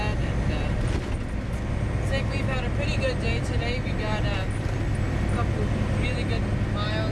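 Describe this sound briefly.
Semi-truck diesel engine and road noise droning steadily inside the cab at highway speed, with a person's voice talking over it on and off.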